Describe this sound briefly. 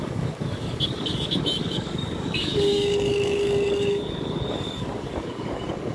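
Steady rumble of a moving scooter's engine and wind in city road traffic.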